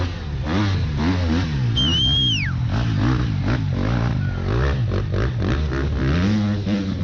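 Enduro dirt bike engine revving up and down again and again as it works over rocky ground. About one and a half seconds in there is a short, high whistle that drops in pitch at its end.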